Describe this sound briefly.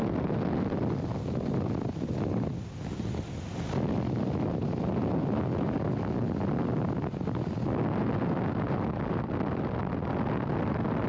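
Wind rushing over the microphone of an open bass boat at about 85 mph, with the Mercury 300R outboard at full throttle underneath on a top-speed run. The rush dips briefly a few times.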